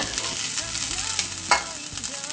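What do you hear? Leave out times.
Baby corn sizzling in hot oil in a nonstick kadai while a spatula stirs it and scoops it out, with a handful of sharp scrapes and knocks of the spatula against the pan.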